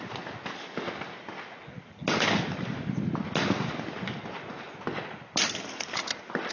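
A single sharp rifle shot about five and a half seconds in, with several fainter sharp cracks of gunfire before and after it.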